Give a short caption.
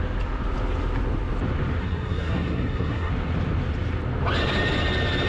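A motor running steadily.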